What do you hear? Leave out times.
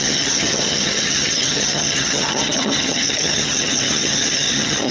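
Steady chorus of crickets chirring.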